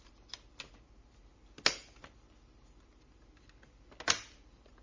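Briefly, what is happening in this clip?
Plastic bottom cover of a Dell Latitude laptop being pressed down into place, giving a dozen or so sharp, irregular clicks and snaps as its clips seat.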